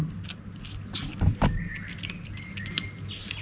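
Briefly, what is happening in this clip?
A kitten and an adult cat crunching dry kibble, a run of short sharp clicks, with a few louder knocks. Small birds chirp in the background throughout.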